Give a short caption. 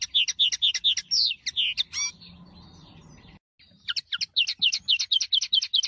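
Common linnet singing.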